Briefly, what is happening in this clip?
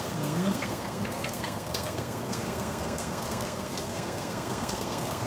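Dried fish pieces frying in hot oil in a pan: a steady sizzle with scattered tiny pops.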